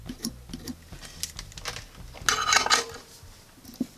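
Metallic clicks and clinking as the helping-hands alligator clip and the soldered metal piece it holds are handled, with a dense, briefly ringing rattle about two and a half seconds in.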